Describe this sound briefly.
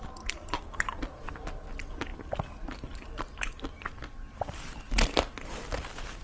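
Close-miked eating: bites and chewing of a soft-crisp food, with many small irregular crunches and mouth clicks.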